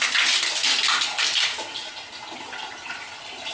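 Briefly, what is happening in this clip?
A jet of water from a 24 V brushless micro DC pump splashing steadily onto a tiled floor.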